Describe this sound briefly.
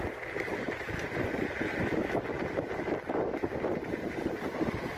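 Bicycle rolling over rough concrete lanes.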